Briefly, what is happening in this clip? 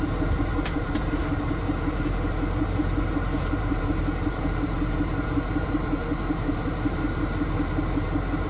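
Tow truck engine idling steadily.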